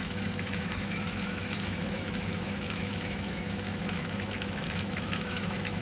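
Oil-fried adai batter sizzling steadily on a hot tawa, freshly spooned oil frying in its centre hole and around its edge.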